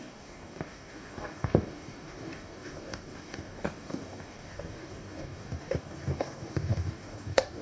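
Irregular light clicks and taps of a small machine screw and a magnetic screwdriver being handled while the screw is fitted, with a sharper tick about one and a half seconds in and another near the end.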